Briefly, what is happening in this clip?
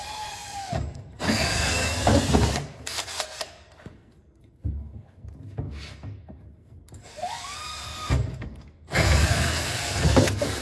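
Cordless drill running a 2-inch hole saw through a plastic skid plate, three holes one after another. Each time the motor whines up in pitch.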